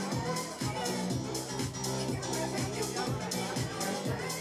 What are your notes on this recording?
partying people at one of the most famous bars/clubs in berlin, the city, the country & me: may 25, 2015